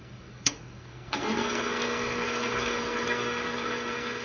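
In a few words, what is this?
water pump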